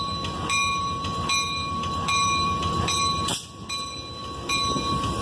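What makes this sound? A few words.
passenger train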